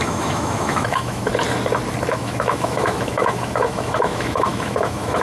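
Young boxer puppies making small noises: a string of short, irregular squeaks and clicks, roughly two a second, starting about a second in.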